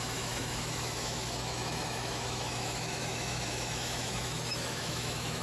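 Hot air rework gun blowing steadily at high airflow: an even hiss with a low hum underneath, as it melts the solder to seat a new HDMI port on a PS5 board.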